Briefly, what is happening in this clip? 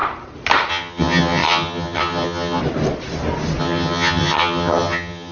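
Chef's knife chopping cucumber and tomato on a cutting board.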